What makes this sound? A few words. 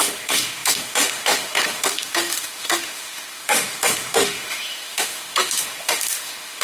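wood striking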